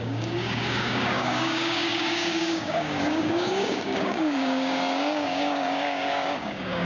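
Drift car's engine revving up and down as it slides sideways through a corner, with tyres squealing and scrubbing under a loud hiss of tyre noise. The engine note settles lower and steadier near the end.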